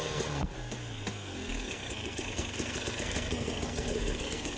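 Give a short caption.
KTM two-stroke dirt bike engine revving hard and easing off on a trail.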